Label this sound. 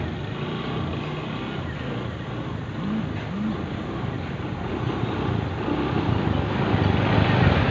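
scooter engine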